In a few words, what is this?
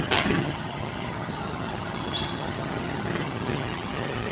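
traffic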